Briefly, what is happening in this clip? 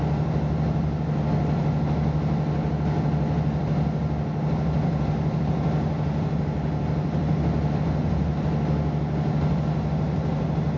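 Mercedes-Benz O405GN articulated bus's diesel engine running at a steady, unchanging pitch, with a deep constant hum.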